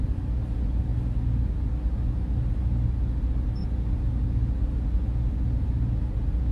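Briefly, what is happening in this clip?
Sci-fi spaceship interior ambience: a steady deep machinery rumble and hum.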